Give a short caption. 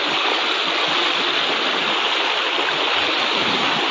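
Shallow, rocky stream running fast over stones: a steady, even rush of water.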